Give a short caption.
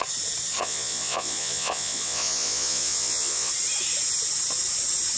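Stone pestle pounding chopped ginger, carrot and herbs in a stone mortar.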